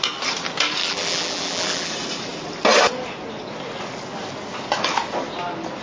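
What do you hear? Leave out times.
Food sizzling in a hot pan while a metal utensil stirs it, clicking and clinking against the pan.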